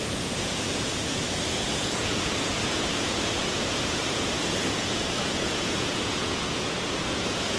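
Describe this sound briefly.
Steady rushing roar of a waterfall, an even wash of water noise with no rise or fall.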